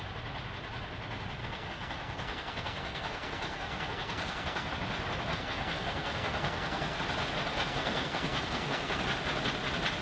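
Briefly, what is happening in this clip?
Victorian Railways K-class 2-8-0 steam locomotive K153 climbing a steep grade at the head of a train, its working sound growing louder as it comes closer and passes.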